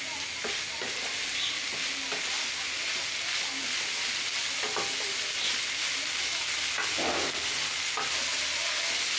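Mixed vegetables frying in oil in a pan, with a steady sizzling hiss, while a spatula stirs and scrapes through them, giving scattered clicks against the pan.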